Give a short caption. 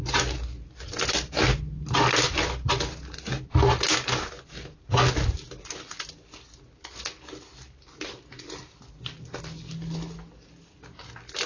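Hands kneading, squeezing and stretching a large lump of blue slime studded with small beads, in irregular bursts of crackly, clicking sound. There are two short quiet pauses.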